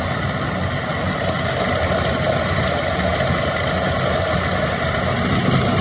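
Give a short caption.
Niche Zero conical-burr coffee grinder running steadily as it grinds a dose of whole beans. The grinder is very quiet.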